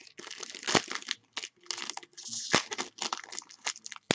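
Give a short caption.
A trading-card pack's shiny wrapper being torn open and crumpled by hand, in irregular bursts of crinkling and crackling with short pauses.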